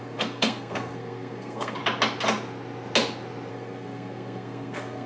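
Scattered clicks and knocks of the welding leads' connectors being undone and moved on a Vulcan OmniPro 220 MIG welder, as the polarity is swapped from flux core to gas, with a small cluster of quick clicks near the middle. A steady low hum runs underneath.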